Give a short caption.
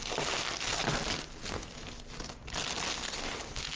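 Bubble wrap and plastic bags crinkling and rustling as hands unwrap packaging, in irregular crackles with a few louder crunches.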